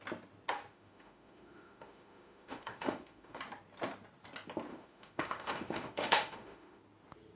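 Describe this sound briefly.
A CRT TV's main circuit board and plastic chassis being handled and tilted up: irregular clicks, knocks and clatter.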